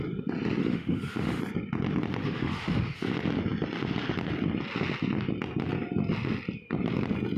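Dense barrage of firecrackers and fireworks going off: a continuous crackle of many overlapping bangs, with a brief lull about six and a half seconds in.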